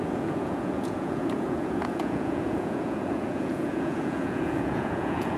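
Steady rumble of an Airbus A320's jet engines at takeoff power as the airliner climbs out after departure, with one sharp click about two seconds in.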